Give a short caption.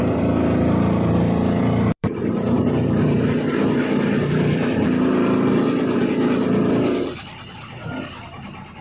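Heavy truck engine running with a steady drone.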